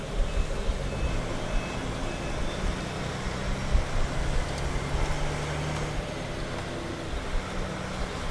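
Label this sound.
truck engine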